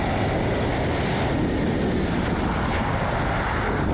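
Steady rushing wind noise, an even rush of air with no distinct events.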